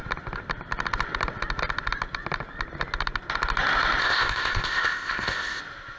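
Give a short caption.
Bobsled coaster car running down its metal trough, clattering and rattling with rapid clicks from the wheels and the car's frame.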